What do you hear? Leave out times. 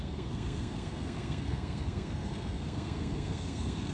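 Freight train rolling past close by: a steady rumble and clatter of the cars on the rails.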